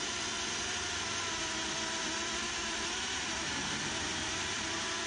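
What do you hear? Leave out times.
DeWalt Flexvolt 60V electric chainsaw in a Granberg Alaskan chainsaw mill, running steadily while ripping a slab lengthwise through a small log. Its motor pitch dips and recovers several times as the chain loads in the cut.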